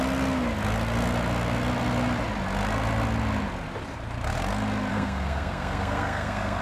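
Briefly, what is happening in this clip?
Diesel engines of a small crawler dozer and an excavator running, the engine note dipping and recovering several times under load.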